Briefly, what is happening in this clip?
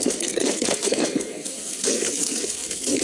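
Horse hooves beating in a rapid, uneven clatter.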